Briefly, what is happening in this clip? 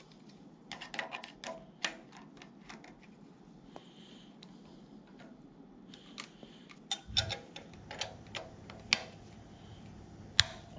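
Scattered sharp metallic clicks and ticks of hand tools working the aluminium rocker arms and their adjusting lock nuts.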